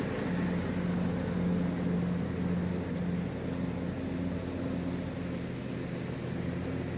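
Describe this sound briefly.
Engine of a 1967 Ford Galaxie 500 convertible idling steadily.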